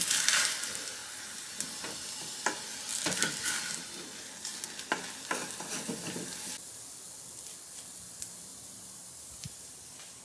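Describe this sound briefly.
A few light clicks of kitchen handling.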